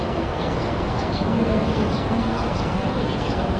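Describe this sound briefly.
Steady rushing noise of breaking surf and wind, with small birds chirping in many short, high calls throughout.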